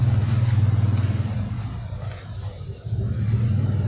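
Low, steady motor hum with a fine pulse, like a running engine, strongest for the first two seconds, then fading and returning more faintly near the end.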